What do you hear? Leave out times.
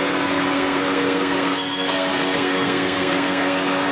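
CDMP2012A CNC plate drilling machine drilling through a metal plate: a steady machine whine with constant humming tones.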